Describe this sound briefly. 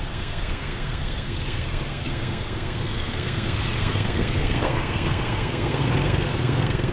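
Steady low engine rumble of motorbikes in the street over general market bustle.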